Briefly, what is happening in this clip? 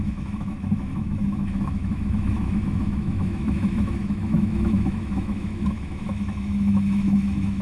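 Water rushing and splashing along the hull of a Laser II sailing dinghy under way.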